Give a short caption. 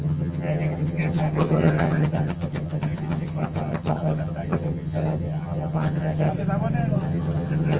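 People talking over a steady low hum like an idling engine.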